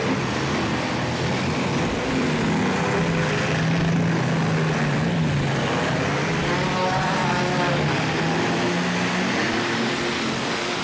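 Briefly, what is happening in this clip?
Several compact-car engines revving hard and continuously in a demolition derby, their pitch climbing and falling again and again as the cars accelerate, reverse and ram one another. The sound stays loud throughout.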